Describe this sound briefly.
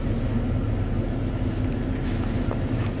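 Low, steady hum inside the cabin of a 2012 Mercedes ML350, with a few light clicks.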